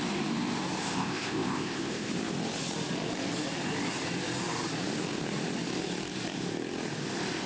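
Engines of several racing three-wheelers running hard around the motocross track, blending into a steady drone.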